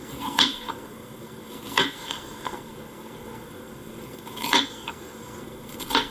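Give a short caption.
Kitchen knife slicing strawberries on a plastic cutting board.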